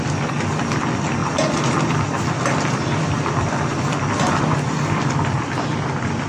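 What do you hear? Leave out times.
Sugar syrup with raw-mango pieces boiling hard in a steel saucepan: a steady bubbling hiss with small pops, and a few sharper clicks.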